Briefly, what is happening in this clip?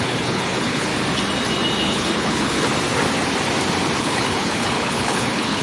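Steady urban background noise.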